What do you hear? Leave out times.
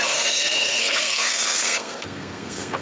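Gas cutting torch hissing as its flame cuts into the steel of a safe.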